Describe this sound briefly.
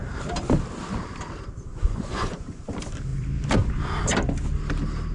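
Side-by-side UTV engine running low and steady.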